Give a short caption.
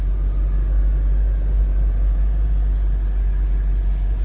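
BMW 8 Series (E31) engine idling steadily, a low even hum heard from inside the cabin.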